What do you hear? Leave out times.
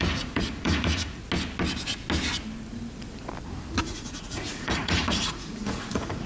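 Chalk writing on a blackboard.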